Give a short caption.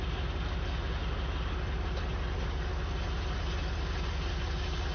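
Humvee's V8 diesel engine idling at the exhaust tip.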